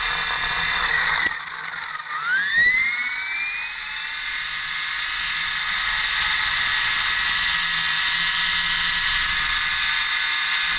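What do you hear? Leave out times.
RC model helicopter's motor and rotor running with a high-pitched whine.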